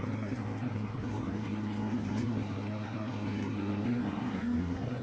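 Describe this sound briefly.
Small petrol engine of a leaf blower running steadily at high speed, a constant droning whine.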